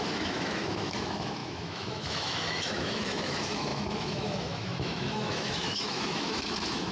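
Rallycross car engines at high revs as the cars race past on a loose-surfaced track, with tyre and gravel noise and a few sharp cracks.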